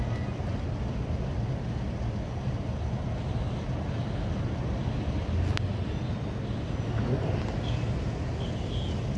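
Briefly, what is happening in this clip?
Steady low rumble of road traffic and engine noise.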